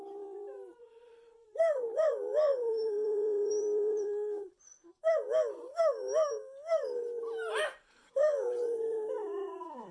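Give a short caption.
Cocker spaniel howling in repeated phrases. Each phrase opens with a few short rising yips and settles into a long held note that slowly falls, with short breaks between phrases.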